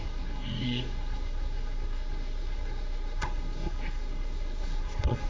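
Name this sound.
car horn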